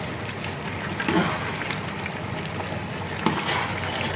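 Beef pieces sizzling and bubbling in desi ghee in a metal pot, being stirred with a metal spoon: the frying-down (bhuna) stage after the cooking water has dried off. A sharp clink about three and a half seconds in.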